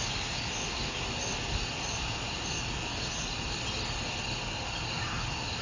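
Night insects, crickets, chirring steadily and faintly, with a higher, shrill buzz that comes in for about a second and a half midway and again near the end.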